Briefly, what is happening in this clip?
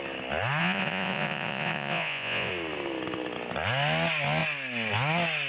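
Two-stroke chainsaw revving up and dropping back again and again as it cuts through pine branches, with a few longer full-throttle cuts between the short bursts.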